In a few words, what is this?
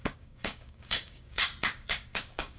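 foundation bottle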